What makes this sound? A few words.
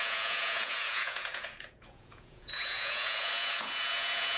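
cordless drill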